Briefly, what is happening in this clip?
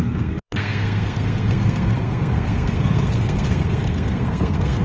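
Car road and engine noise heard from inside the cabin, a low rumble that grows louder as the car picks up speed on the highway.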